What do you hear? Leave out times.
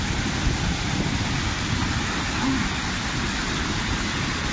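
The Bad Gastein waterfall crashing down at close range: a steady, even rush of falling water.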